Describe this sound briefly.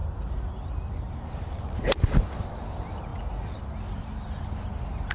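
A full golf swing.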